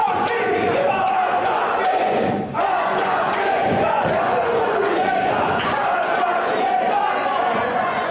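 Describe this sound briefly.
A small wrestling crowd in a hall, shouting and chanting, with many sharp smacks throughout.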